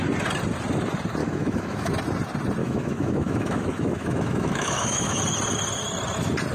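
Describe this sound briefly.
Diesel tractor engines running under load as front-end loaders dig into and lift soil.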